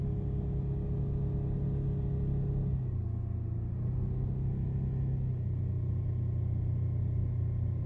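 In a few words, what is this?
tractor engine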